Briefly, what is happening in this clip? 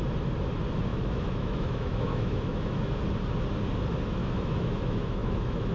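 Ford Fiesta ST's 1.5-litre three-cylinder turbo engine and road noise, heard from inside the cabin at autobahn speed.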